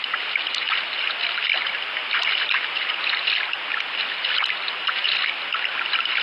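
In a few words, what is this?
kayak paddle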